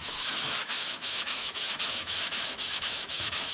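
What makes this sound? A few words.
sandpaper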